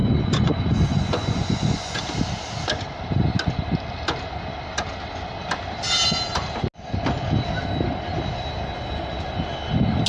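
Indian Railways diesel locomotive running, a steady engine rumble and hum. There is a brief high squeal about five and a half seconds in, and the sound cuts off abruptly for an instant about six and a half seconds in.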